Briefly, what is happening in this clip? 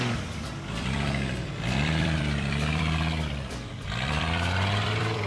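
Off-road rock-crawler buggy's engine revving in about three surges, the pitch climbing and dropping back each time, as the buggy works its way up over rocks under load.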